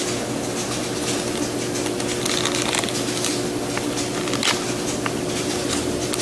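Handling noise of a small toy bridle and its straps being fitted onto a plastic model horse: faint rustling and light ticks, with one sharper click about four and a half seconds in, over a steady low hum.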